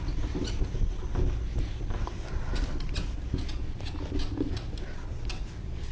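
Handheld eraser wiped over a whiteboard in quick repeated strokes, a string of short rubbing sounds about two or three a second, over a low steady background hum.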